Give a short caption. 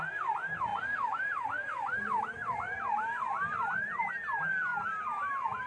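Vehicle sirens going together.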